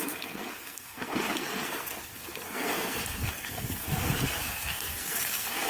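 Footsteps wading through shallow marsh water and mud, with tall reeds rustling and brushing against clothing in irregular bursts.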